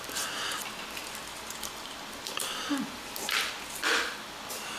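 Boiled crawfish being cracked and peeled by hand: small shell clicks and wet squishing, with two louder sharp snaps close together a little past the middle.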